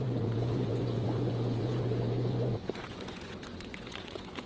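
Aquarium water bubbling with a steady low hum, which cuts off abruptly about three seconds in. Then the crinkling and light clicks of a plastic fish bag being handled.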